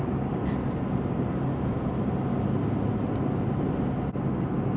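Steady low rumble of a running car, heard from inside the cabin.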